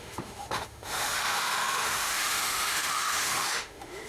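A long Level5 drywall skimming blade is drawn across wet joint compound in one pass, a steady scraping rub about three seconds long. It starts about a second in and cuts off sharply near the end. A light tick comes just before it.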